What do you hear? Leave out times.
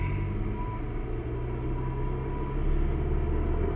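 A car driving slowly in traffic, heard from inside the car: a steady low engine hum and road rumble, with a faint steady high whine.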